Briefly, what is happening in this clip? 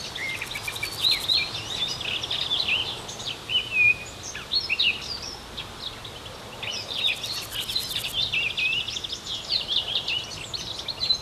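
Small songbirds chirping and twittering, a dense run of short, high calls overlapping one another.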